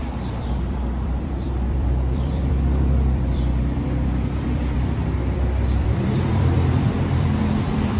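Low steady engine drone of a motor vehicle, growing louder and shifting to a higher hum about five and a half seconds in, with a few faint bird chirps.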